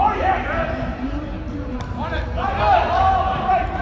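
Raised voices shouting and calling out, high-pitched: one burst at the start and a longer stretch from about two seconds in, with a single sharp click in between.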